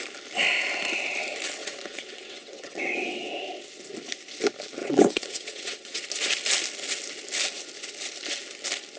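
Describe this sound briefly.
Rustling and crackling of dry leaf litter and undergrowth, with irregular crunches and brushing of leaves as someone moves through the woodland ground cover.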